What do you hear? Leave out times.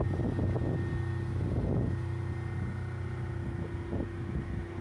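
A generator's diesel engine runs steadily at constant speed, with wind buffeting the microphone.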